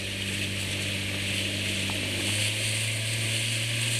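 Motorboat engine running under way, its pitch stepping up about two and a half seconds in as it speeds up, over the steady hiss of rushing water from the wake.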